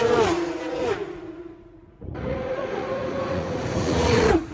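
Racing motorcycles passing at speed, two pass-bys. In each, the engine note swells and then drops sharply in pitch as the bike goes by, the second one loudest just before the end.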